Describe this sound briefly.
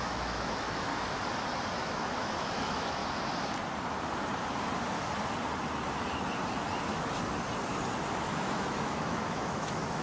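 Steady city street traffic.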